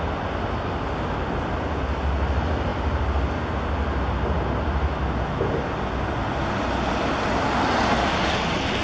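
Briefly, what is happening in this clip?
Steady highway traffic noise from the interchange.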